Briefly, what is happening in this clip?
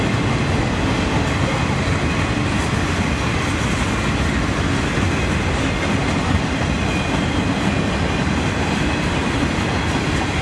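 Freight train's boxcars rolling past at close range: a steady, loud noise of steel wheels running on the rails that keeps up without a break.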